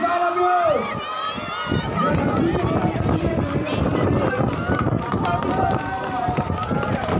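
A crowd of voices shouts and cheers as the race starts. From about one and a half seconds in come quick, irregular thuds of running footsteps and the jostle of a camera carried at a run, with scattered shouts over them.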